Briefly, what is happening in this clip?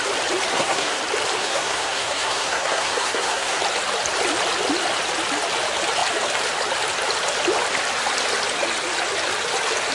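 Running water, like a small stream: a steady, even rush with no breaks.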